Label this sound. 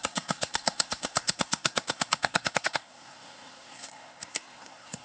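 knocking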